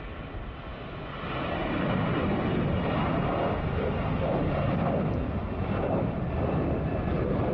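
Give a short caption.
Jet engines of an easyJet Airbus A320-family airliner at takeoff thrust, climbing out after lift-off.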